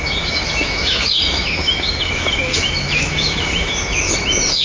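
Birds chirping and calling rapidly over a steady outdoor background, with a thin constant high tone beneath.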